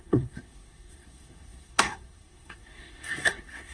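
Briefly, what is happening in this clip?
Scattered light clicks and knocks of the Makita DCF203 fan's plastic housing being handled and turned over.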